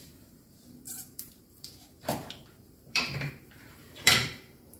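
Mustard seeds popping in hot oil in a nonstick pan: a handful of scattered sharp pops, the loudest about four seconds in. The popping shows the oil is hot enough for the tempering.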